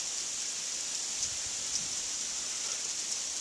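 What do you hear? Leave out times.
Steady high-pitched hiss, with a few isolated sharp clicks scattered through it.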